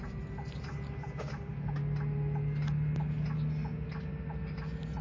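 Scania coach engine and road noise heard inside the driver's cab: a steady low drone that swells about two seconds in and eases again near the end, with a faint whine above it and a light regular ticking about twice a second.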